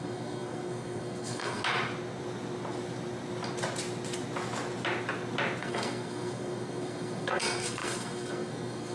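Small wooden propeller parts (hub, dowels and blades) knocked and set down on a wooden workbench. There is a sharp knock about one and a half seconds in, a run of lighter taps in the middle and another clatter near the end, over a steady low hum.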